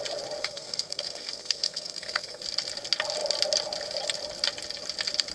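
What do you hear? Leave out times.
Underwater sound picked up through a speargun-mounted camera's housing: dense, steady crackling and clicking.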